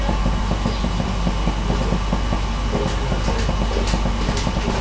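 Lidded pan of broad beans simmering on a gas hob: a dense, steady crackle of bubbling water over a low hum, with a few light clicks near the end.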